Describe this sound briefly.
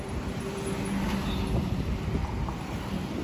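Road traffic: motor vehicles, a motorcycle among them, driving past on a street.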